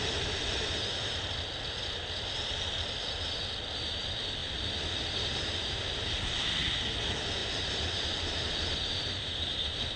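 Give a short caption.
Motor scooter riding at road speed: the engine drones steadily under rushing wind and road noise.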